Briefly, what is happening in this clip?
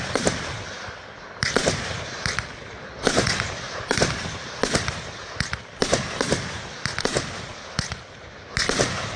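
A 36-shot Dominator Pro vertical mixed-effects firework cake firing shot after shot.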